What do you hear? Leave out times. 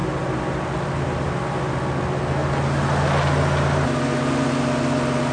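Airboat powered by a supercharged 440-cubic-inch GM engine driving counter-rotating carbon-fibre propellers, running hard under way. The engine-and-propeller drone rises and falls in pitch with the throttle, in several segments that change abruptly.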